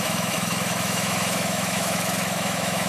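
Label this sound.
tractor engine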